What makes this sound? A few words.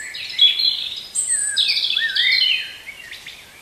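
bird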